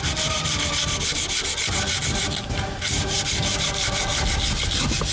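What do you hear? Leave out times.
Coarse sandpaper on a hand-held sanding pad is rubbed rapidly back and forth along the edge of an epoxy resin and wood diorama base, giving a dense, continuous scraping.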